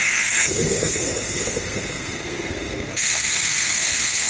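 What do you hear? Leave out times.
TIG welding arc from an EWM Tetrix 230 AC/DC inverter welder burning with a steady hiss.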